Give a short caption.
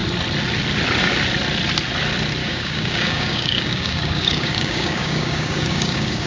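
Pressure washer engine running steadily.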